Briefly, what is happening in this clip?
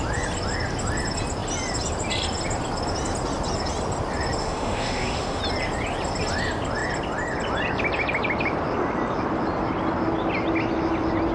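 Outdoor ambience: birds chirping in short repeated calls over a steady rushing background noise.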